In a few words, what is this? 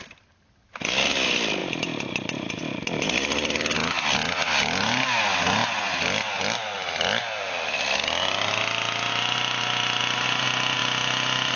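chainsaw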